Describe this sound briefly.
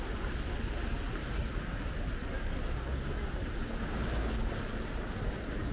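City street traffic: a steady, continuous low rumble of passing vehicles.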